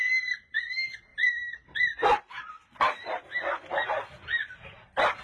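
Dogs yelping and whining: a quick run of short, high-pitched cries, several a second at first, then rougher, noisier yelps and barks through the rest.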